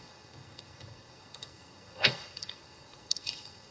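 A few faint, sharp clicks of a computer mouse and keyboard against near silence, the clearest about two seconds in and a small cluster near the end.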